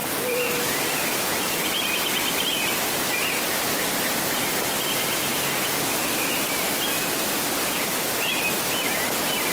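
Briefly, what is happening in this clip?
Spring woodland ambience: small songbirds chirping and singing off and on over a steady background hiss.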